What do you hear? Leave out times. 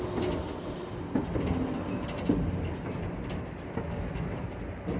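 Passenger railroad car rolling along the track: a steady low rumble of the wheels, broken by irregular knocks and clunks from the running gear.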